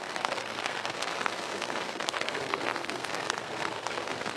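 Steady patter of light rain, with many fine ticks over a constant hiss, and faint distant voices from players and spectators.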